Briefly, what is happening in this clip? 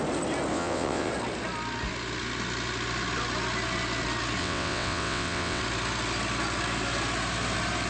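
Farm tractor diesel engines working in the field.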